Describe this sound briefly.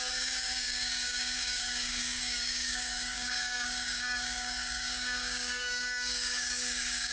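Tornador air-powered cleaning gun running on compressed air: a loud hiss with a steady hum from its whirling tube.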